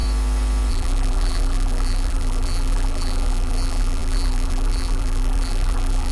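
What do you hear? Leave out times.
Steady electrical hum on the recording.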